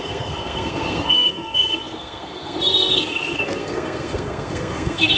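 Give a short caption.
Busy street traffic heard from a moving motorcycle: a steady rumble of engines and road, with vehicle horns honking several times.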